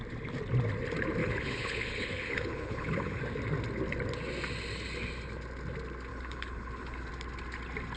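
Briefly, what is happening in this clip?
Muffled underwater noise heard through a camera's waterproof housing: a steady low rumble.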